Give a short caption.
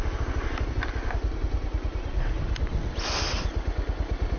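Bajaj Pulsar motorcycle engine running while being ridden, its note rising and falling as the throttle is opened and closed.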